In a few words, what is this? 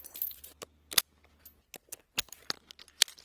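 carabiners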